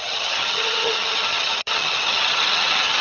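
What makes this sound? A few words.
portable bandsaw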